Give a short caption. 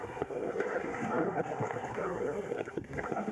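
Underwater sound picked up by a submerged camera.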